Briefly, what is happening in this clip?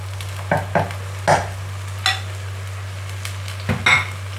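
Marinated chicken slices sizzling in hot oil in a wok as more pieces are tipped in from a glass bowl. A steady frying hiss, broken by several sharp taps and clinks.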